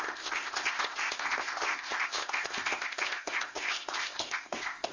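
Audience applauding: a dense patter of many hands clapping that thins out and fades near the end.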